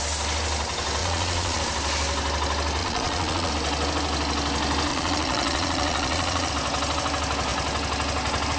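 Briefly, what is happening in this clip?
Yamaha YS125's single-cylinder four-stroke engine idling steadily.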